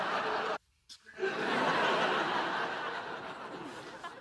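Sitcom studio audience laughing. The laughter cuts off abruptly under a second in, and after a brief silence a second wave of laughter swells up and slowly fades away.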